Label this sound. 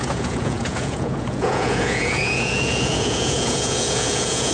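machine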